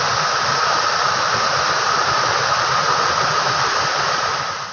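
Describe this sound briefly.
Shallow stream rippling over rocks: a steady rush of running water.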